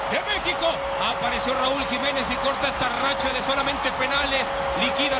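Football match TV broadcast playing quietly: a commentator talking without pause over the stadium's background noise, with a steady hum-like tone underneath.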